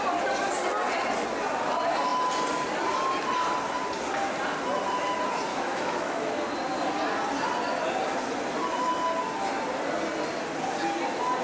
Skopje, Gradski Trgovski Centar - Flute Busker
Man playing a traditional flute in Gradski Trgovski Centar, Skopje.
Binaural recording.
Skopje, Macedonia (FYROM)